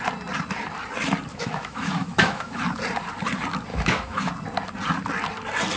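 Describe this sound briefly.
Metal spatula scraping and knocking against a wok in quick, repeated strokes as a chili paste is stirred and fried.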